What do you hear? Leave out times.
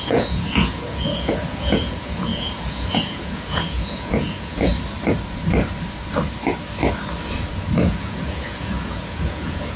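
Apple Pencil tip tapping and stroking on the glass screen of an iPad Pro.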